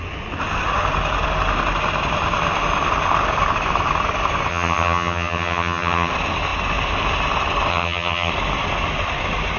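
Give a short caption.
Motorized toy trains running on plastic track.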